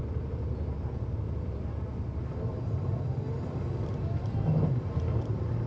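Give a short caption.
Cummins ISL9 diesel engine of a 2009 NABI 416 transit bus, heard on board while the bus is under way: a steady low drone whose pitch rises and falls as it pulls through the gears of its ZF automatic transmission.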